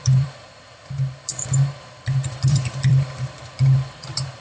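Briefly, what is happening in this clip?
Typing on a computer keyboard: quick, irregular key clicks, each with a soft thud, in runs broken by a couple of short pauses.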